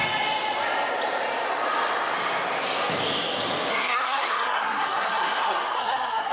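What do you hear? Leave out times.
Indoor volleyball rally in an echoing gym: players' shouted calls and voices over the ball being struck several times, each hit a dull thud.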